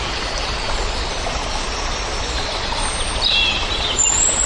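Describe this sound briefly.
Birds chirping in several bouts of quick, high, falling notes over a steady faint hiss.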